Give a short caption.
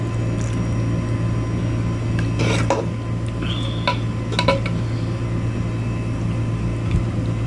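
A few scattered clinks of utensils against pots and dishes over a steady low hum.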